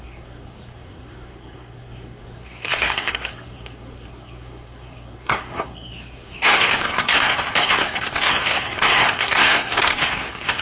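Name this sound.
parchment paper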